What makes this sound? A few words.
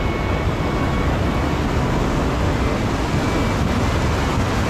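wind noise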